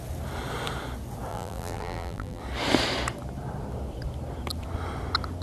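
A person breathing and sniffing close to the microphone, with one sharp, louder sniff about three seconds in and a few small clicks near the end.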